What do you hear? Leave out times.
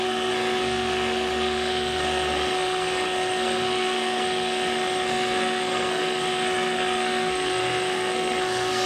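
A motor running steadily, with a constant hum and a higher overtone above it.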